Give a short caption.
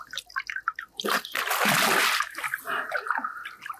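Water splashing and sloshing as a large common carp thrashes while being handled.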